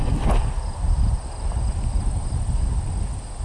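Breeze buffeting the microphone as a low, uneven rumble, with one short sharp click about half a second in.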